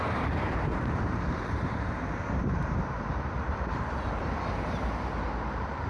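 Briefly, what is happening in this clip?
Road traffic passing, with wind on the microphone.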